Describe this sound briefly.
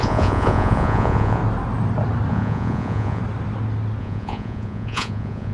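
A hand caulking gun pumping Sikaflex sealant onto a roof cable-entry gland.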